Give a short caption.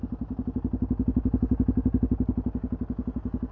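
Single-cylinder motorcycle engine idling steadily, with another motorcycle's engine swelling louder a few times. A few sharp knocks and clicks stand out.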